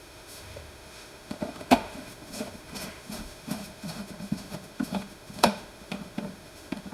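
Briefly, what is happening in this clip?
Screwdriver driving the wall-plate screws back in: scattered small clicks and scrapes of metal on screw and plate.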